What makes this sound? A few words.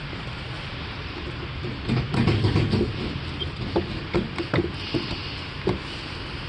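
engine cylinder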